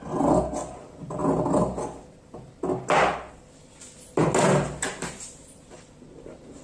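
Large tailoring scissors shearing through double-folded dress fabric: two long cutting strokes about a second apart. Then two sharp knocks, about two and a half and four seconds in, as the scissors are set down on the table and the cut piece is handled.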